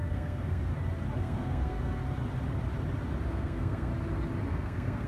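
Steady low rumble inside a moving Wings of Tatev aerial tramway cabin as it runs along its ropes, with faint steady whining tones above it.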